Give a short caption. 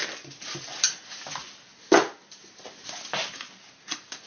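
Handling noise of a comic book being slid into a plastic display-panel sleeve: scattered soft rustles and light clicks.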